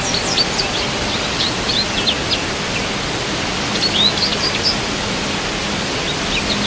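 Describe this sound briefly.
Birds chirping in scattered clusters of short, quick high notes over a steady background hiss.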